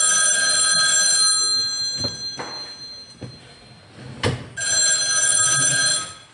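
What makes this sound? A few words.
telephone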